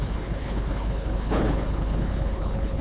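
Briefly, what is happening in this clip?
City street traffic.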